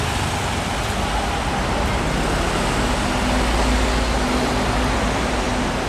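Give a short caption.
City street traffic.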